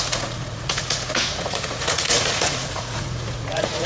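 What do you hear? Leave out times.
Suzuki Sierra four-wheel-drive's engine running at low revs while it crawls down a steep bush track.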